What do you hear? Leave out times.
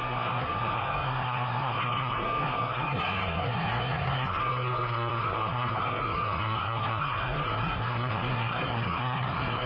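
Motorcycle engines running with wind noise on an on-board microphone, the pitch rising slowly a couple of times as the bike accelerates.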